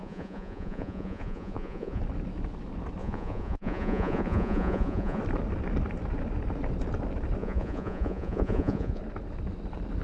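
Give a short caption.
Mountain bike riding down a rough, flint-strewn trail: tyres rolling over stones and the bike rattling with many small knocks, over wind buffeting the microphone.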